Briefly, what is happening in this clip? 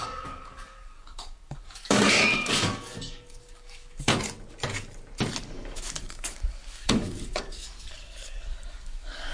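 Sticks of firewood being dropped and knocked into the firebox of a metal wood-burning stove: a string of irregular wooden thunks and clanks against the metal, with shifting and scraping on the embers between them.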